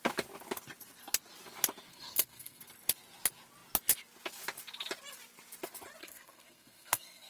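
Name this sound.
caulking gun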